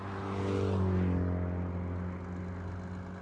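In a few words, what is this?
truck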